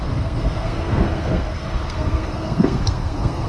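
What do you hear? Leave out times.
Wind rushing over an action camera's microphone, with the rumble of mountain-bike tyres rolling fast on an asphalt path and a few light clicks and rattles from the bike.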